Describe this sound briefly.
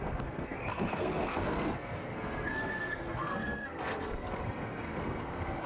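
Riders screaming on the Katun inverted roller coaster as the train runs through the course: several drawn-out high screams over a loud, constant rush of wind on the microphone.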